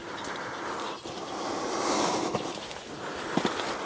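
Footsteps climbing stone steps, a few scattered scuffs and taps, over a steady rushing noise that swells slightly around the middle.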